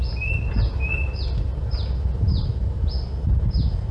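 Birds calling in garden trees. One repeats a short, high, falling note about twice a second throughout, and another gives a few lower drawn-out notes in the first second. A low rumbling noise runs underneath.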